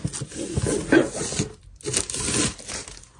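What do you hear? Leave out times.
Product packaging being cut open with a knife and torn.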